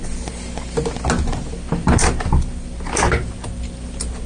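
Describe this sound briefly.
Plastic clicks and knocks from a Samsung addWash washing machine's small add-garment door being opened.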